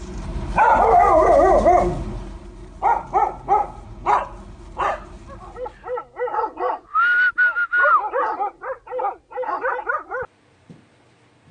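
Dogs barking: a loud drawn-out bark about half a second in, then single barks about every half second, then a quicker run of barks with a high whine in the middle, stopping shortly before the end.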